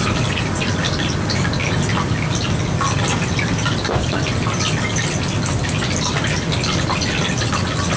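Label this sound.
running water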